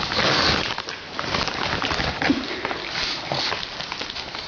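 A pug and chihuahuas moving about on a tiled floor, making scattered light clicks and rustles.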